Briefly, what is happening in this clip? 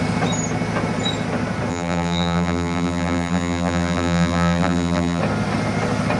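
Caterpillar D9N bulldozer's 3408 V8 diesel engine idling steadily, with a faint whine above the low engine hum.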